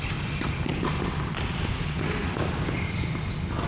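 Tennis balls being hit with rackets and bouncing on an indoor hard court: a dozen or so scattered short knocks at irregular spacing, over a steady low hum.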